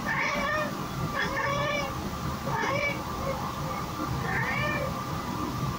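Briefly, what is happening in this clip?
A domestic cat giving five short chirping meows that bend in pitch, the first the longest. It is calling at a pigeon it is watching and cannot reach.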